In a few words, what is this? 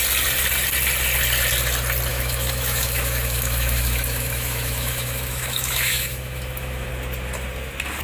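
water tap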